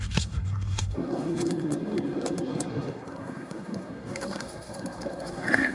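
A cloth rag wiping the underside of a dirt bike's engine around the oil drain bolt: soft rubbing and scraping with a few light clicks.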